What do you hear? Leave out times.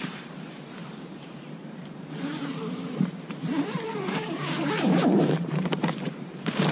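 A tent door zipper being opened.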